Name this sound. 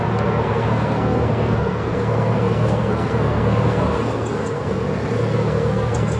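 boat engine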